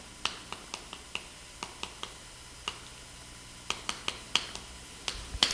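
Chalk writing on a chalkboard: a string of light, sharp taps and clicks at irregular spacing, a few a second, as the strokes are made.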